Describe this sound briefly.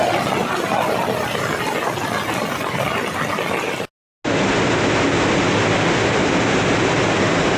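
Floodwater rushing past a fence gate in heavy rain, a steady rush of water.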